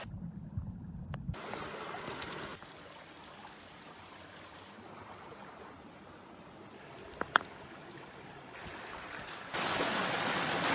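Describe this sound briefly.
Shallow mountain stream running over rocks, steady, with a few sharp knocks.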